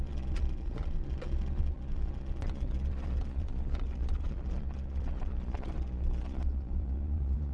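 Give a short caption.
2001 Hyundai Galloper 4x4 driving on a rough gravel track: a loud, steady low rumble of engine and road noise with frequent knocks and rattles.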